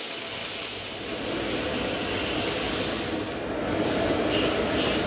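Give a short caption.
Pork trotter pieces squished and sloshed by a gloved hand in a steel tray of water, with a few knocks.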